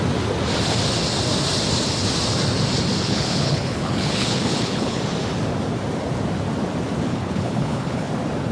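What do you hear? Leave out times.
Rushing whitewater of a mountain stream and waterfall pouring over rocks, a steady rush of water.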